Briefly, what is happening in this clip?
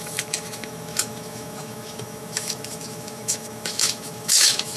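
Mostly quiet room with a faint steady hum.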